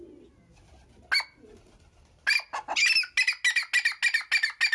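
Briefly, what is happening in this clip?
Grey francolin calling.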